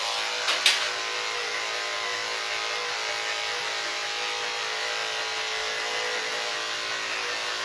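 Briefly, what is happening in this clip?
Electric dog-grooming clipper switched on and running with a steady buzzing hum while trimming a dog's head, with a couple of brief clicks.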